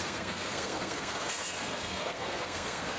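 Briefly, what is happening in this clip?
Freight train of coal gondola cars rolling past close by: steady, loud noise of steel wheels on the rails.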